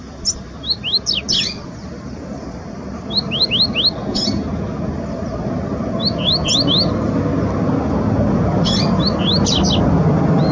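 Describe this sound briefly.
Double-collared seedeaters (coleiros) singing.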